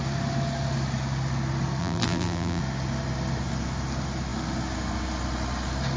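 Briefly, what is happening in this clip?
Small Volvo excavator's diesel engine running steadily as the machine swings and digs.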